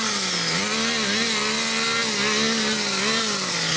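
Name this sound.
power tool engine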